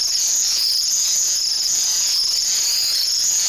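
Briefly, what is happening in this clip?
Steady, loud chorus of night insects, a continuous high-pitched chirring with no break.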